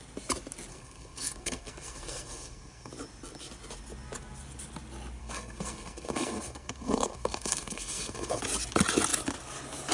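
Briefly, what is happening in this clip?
Printed paperboard box being handled and its tuck flaps pulled open.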